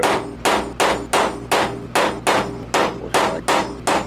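Hammer striking a steel letter punch to stamp custom lettering into a golf wedge head held in a vise: sharp metallic strikes, about three a second, each with a short ring.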